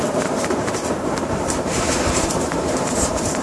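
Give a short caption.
Irregular light clicks and taps of a kitten's claws and paws skittering on a ceramic tile floor as it pounces on and drags a ribbon, over a steady background hum.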